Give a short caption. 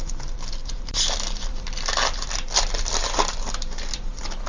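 Foil wrapper of a 2023 Bowman Chrome baseball card pack tearing open and crinkling.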